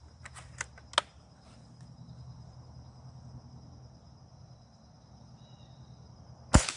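Isaazon B3-1 .177 spring-piston air rifle firing a single shot near the end: one sharp crack with a short decaying tail. Two light clicks come about half a second in as the rifle is handled.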